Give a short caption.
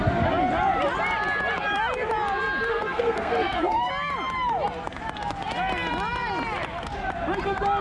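Several voices shouting over one another, coaches and spectators yelling at the wrestlers, over the chatter of a crowd.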